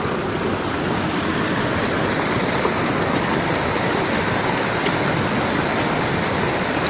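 Small rocky mountain creek running over stones and little cascades in a steady, even rush of water.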